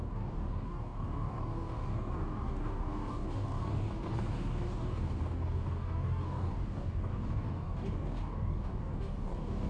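Vehicle engine and road noise heard from inside the cabin while driving slowly through town traffic, a steady low rumble.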